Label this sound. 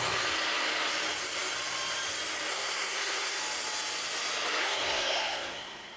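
miter saw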